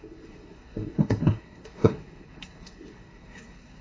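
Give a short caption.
Short metallic clicks and knocks from small parts on a Holley double-pumper carburetor being handled and fitted by hand.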